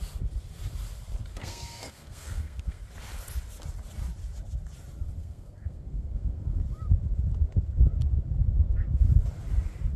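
Wind buffeting the microphone in an uneven low rumble that grows stronger in the second half, with a few faint, distant snow goose calls above it.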